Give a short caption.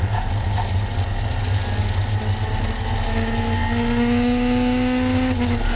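A 1-litre stock car's engine heard from inside its stripped, caged cockpit, running with road and wind noise.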